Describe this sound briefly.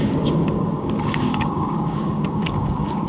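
A baitcasting reel being cranked through a lure retrieve: faint irregular clicking over a steady low rumble of wind on the microphone.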